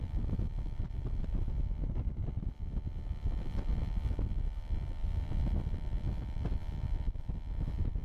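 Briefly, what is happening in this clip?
Wind buffeting the microphone of a moving scooter.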